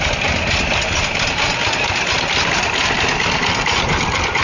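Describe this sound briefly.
Single-cylinder diesel engine of a two-wheel power tiller idling with a steady, rapid chugging.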